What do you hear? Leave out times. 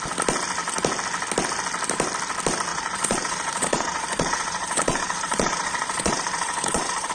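Eachine EM2 miniature four-stroke vertical hit-and-miss engine running at low speed.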